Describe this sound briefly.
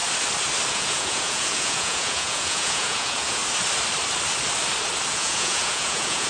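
Steady rushing and splashing of water breaking off a moving boat's bow, with wind on the microphone.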